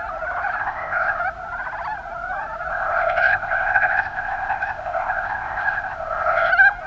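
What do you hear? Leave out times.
Mountain brown frogs (Rana ornativentris) calling: many short, quick notes overlapping into a dense, continuous chorus.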